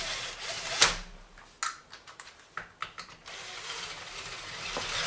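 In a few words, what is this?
drill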